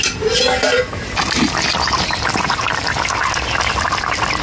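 A metal lid clinking against a metal pan as it is lifted off, then a fish curry bubbling hard at the boil with many small pops and crackles.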